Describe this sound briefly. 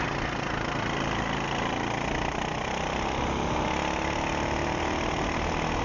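Racing kart engine at race pace, heard from a camera mounted on the kart, its pitch climbing slowly along the straights and dropping back several times when lifting for corners.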